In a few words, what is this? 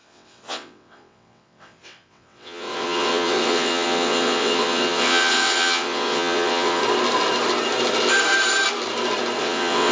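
band saw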